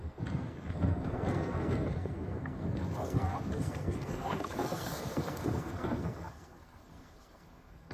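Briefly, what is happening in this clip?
Rushing river water and wind buffeting the microphone as a kayak rides through choppy current.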